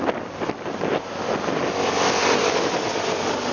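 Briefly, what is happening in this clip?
Racing engine of a Racer 250 class autocross car passing at speed.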